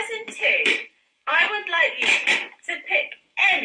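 People talking in high-pitched voices, with one brief tap about a second in.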